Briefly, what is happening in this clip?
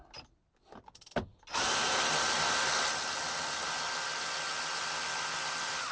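Cordless electric ratchet undoing a seat-mounting nut. First come a few clicks and knocks as the socket is fitted.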